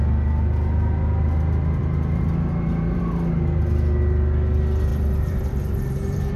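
Detroit Diesel 6V71N two-stroke V6 diesel of a 1982 GM New Look 'Fishbowl' transit bus running under way, heard loud from inside the passenger cabin. The note rises gently, then changes in tone about three seconds in.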